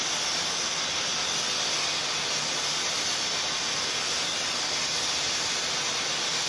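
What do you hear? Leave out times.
Steady, even hiss of white noise, brighter in the upper range, holding unchanged throughout with no distinct events.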